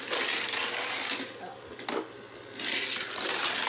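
Die-cast Disney Pixar Cars toy cars clicking and clattering against a plastic toy race track as they are set down and moved by hand, in a few separate bursts with a quieter gap in the middle.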